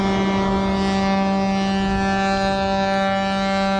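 Ship's horn sounding one long, steady blast.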